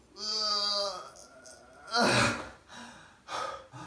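A man straining on his back at a sit-up: a drawn-out, strained voiced effort sound, then a loud, heavy gasp of breath about two seconds in, followed by a few short, quieter breaths.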